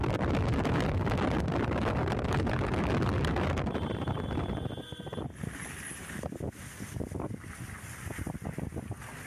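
Wind buffeting the microphone of a moving vehicle over a low road rumble. The noise is loud at first, then drops sharply about halfway through to a quieter, uneven rumble.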